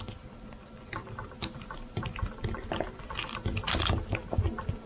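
Small irregular clicks and taps of a screwdriver and metal parts being handled while a Tillotson HR76A carburetor is taken apart, with a brief louder noise about four seconds in.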